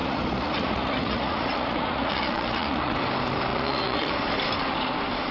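Commuter train running on the tracks: a loud, steady rumbling noise with a faint low hum.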